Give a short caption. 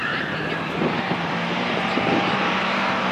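Two diesel pickup trucks accelerating hard down a drag strip at full throttle, engines growing louder with a faint high turbo whistle above them.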